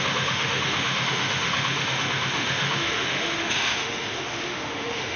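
A vehicle engine idling steadily, with a dense running noise that drops a little in level about four seconds in.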